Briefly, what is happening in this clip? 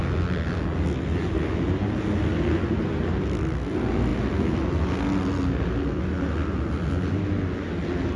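Several motocross dirt bikes racing around an indoor arenacross track, their engines revving up and down over one another.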